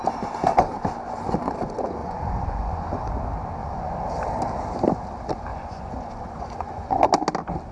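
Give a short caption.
Boxes and cased guitars being handled and carried, with scattered knocks and bumps as they are picked up and set down, over a steady background hum.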